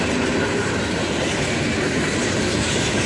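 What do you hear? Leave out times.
Freight train cars, tank cars and covered hoppers, rolling steadily past on steel wheels, with a continuous rumble and clickety-clack over the rail joints.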